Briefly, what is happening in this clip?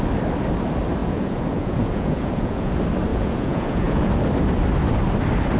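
Ocean surf breaking and washing up the sand at the water's edge: a continuous rush that swells and eases as the waves come in, with wind rumbling on the microphone.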